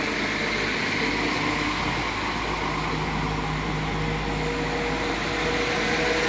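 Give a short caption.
Coupled Class 172 Turbostar diesel multiple units departing, their underfloor diesel engines running under power as the train pulls away.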